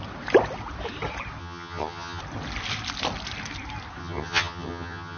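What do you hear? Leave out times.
A long-handled hoe scraping and slapping wet mud in a shallow irrigation ditch, with water trickling and splashing around it. Sharp strikes come now and then.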